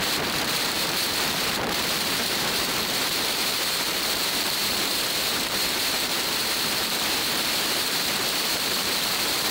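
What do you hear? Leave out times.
Loud, steady wind noise buffeting the microphone of a camera mounted on a racing bicycle moving at about 40 to 50 km/h.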